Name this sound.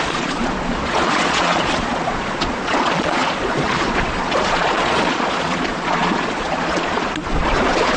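wading splashes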